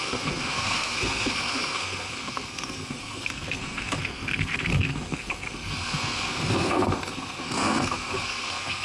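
Wind buffeting the microphone and water rushing along the hull of a small sailboat under way in rough sea, a steady hiss with several louder bursts in the second half.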